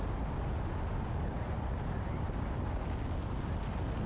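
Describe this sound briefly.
Steady road and wind noise from a vehicle driving along the highway, a constant low rumble with wind buffeting the microphone and no distinct events.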